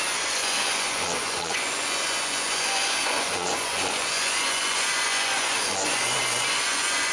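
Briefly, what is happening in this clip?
Handheld rotary tool running at reduced speed with a small bit, drilling a series of small round window holes through a photo-etched metal template into a plastic model hull. Its steady whine sags in pitch and recovers several times as the bit bites into the plastic, with small clicks and knocks between holes.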